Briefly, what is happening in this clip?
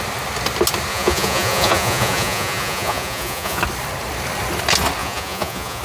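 Camping gear handled on a wooden table: a fabric drawstring pouch rustling and a small electric cooker unpacked and set down, with a series of short clicks and knocks. A steady background hiss lies under it.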